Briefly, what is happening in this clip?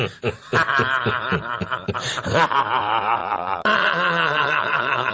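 People laughing hard.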